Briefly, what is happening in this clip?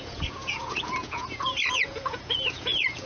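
Young chickens (half-grown buff chicks) peeping: a steady stream of short, high, downward-sliding cheeps, with softer, lower held notes among them.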